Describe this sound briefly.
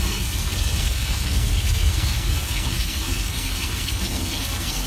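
Simulated thunderstorm: a steady rain-like hiss over a continuous deep rumble.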